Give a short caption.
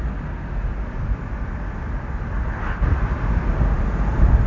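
Mercedes-Benz W126 420SEL driving along a back road: a steady low rumble of road and wind noise, with no distinct engine note.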